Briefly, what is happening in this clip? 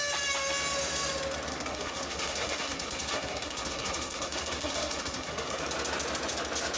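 Diesel locomotive engine running as it moves a string of tank cars.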